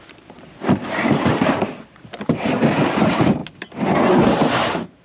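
Large hard plastic rifle case being slid across a pickup's tailgate and bed liner, making three long scraping pushes of about a second each.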